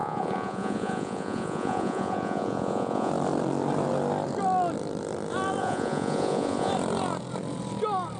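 Racing kart engines running hard as a pack of karts goes past, their note rising and falling with the revs and loudest about three and a half to four and a half seconds in.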